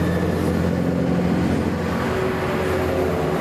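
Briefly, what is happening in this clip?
Great Western Railway Turbo diesel multiple unit passing: the diesel engines run steadily, with the wheels rolling on the rails.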